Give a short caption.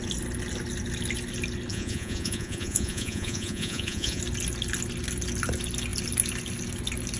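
Aquarium filter water trickling and dripping into the tank, over a steady low hum.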